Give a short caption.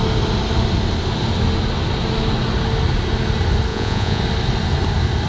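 Claas Lexion TerraTrac combine harvesters working through standing wheat: a loud, steady drone of the engine and threshing gear, with a few thin steady tones above it.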